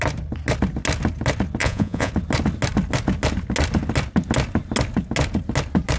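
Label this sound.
wood chopping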